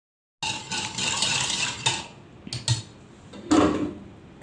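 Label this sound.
whisk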